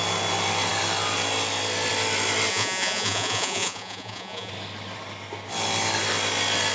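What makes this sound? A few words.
table saw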